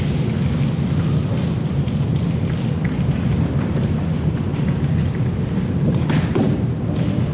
Jacob-und-Wilhelm-Grimm-Zentrum, Campus Mitte, Berlin, Deutschland - Grimm-Zentrum, Berlin - library reading room ambience
Grimm-Zentrum, Berlin - library reading room ambience. [I used the Hi-MD recorder Sony MZ-NH900 with external microphone Beyerdynamic MCE 82]